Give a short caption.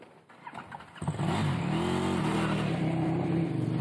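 Adventure motorcycle engine coming closer down a dirt trail.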